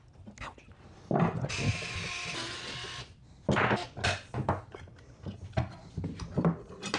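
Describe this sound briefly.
Hands taking apart a robot's plastic leg shells on a wooden tabletop: a run of clicks and knocks as parts and tools are picked up and set down.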